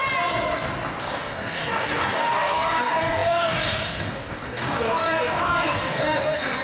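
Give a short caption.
Basketball game in a large gym: a ball dribbling and bouncing on the hardwood court amid shouting voices, all echoing in the hall.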